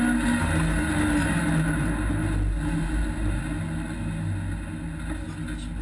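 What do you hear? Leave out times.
Honda Civic rally car's engine heard from inside the cabin under hard acceleration, the revs climbing and dropping back again and again through gear changes, over constant road and tyre noise.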